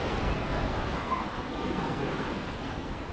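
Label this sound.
ocean waves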